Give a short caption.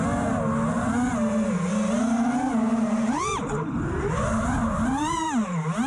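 Brushless motors and tri-blade props of a 5-inch FPV racing quadcopter (T-Motor F60 Pro IV motors), heard from the onboard camera: a buzzing whine whose pitch rises and falls constantly with the throttle.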